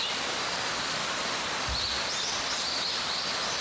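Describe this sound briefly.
Woodland morning ambience: birds chirping over a faint steady background.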